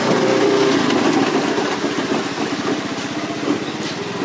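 An engine running, made up of quick, even firing pulses. It is loudest in the first second and a half, then eases off.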